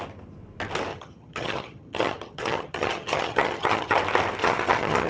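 A seated audience clapping in unison: at first single claps well apart, then quickening into fast, steady rhythmic clapping.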